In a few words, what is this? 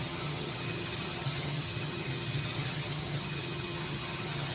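shop vacuum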